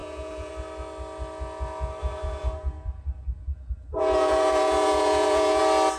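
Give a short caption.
Diesel freight locomotive's multi-chime air horn sounding two long blasts, a several-note chord, as the train nears a grade crossing. After the horn stops, a bell keeps ringing faintly over the low rumble of the train.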